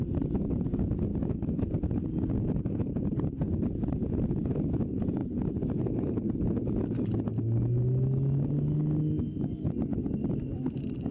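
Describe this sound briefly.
Motorcycle engine pulling through the gears.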